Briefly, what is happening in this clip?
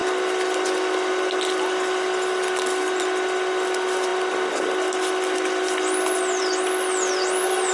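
Paper rustling and crinkling, with small clicks and taps, as a sheet of wallpaper is handled and wrapped around a canvas frame, over a steady hum.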